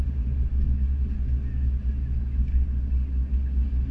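Steady low drone of a car cruising at speed, heard from inside the cabin: engine and tyre noise as one even rumble.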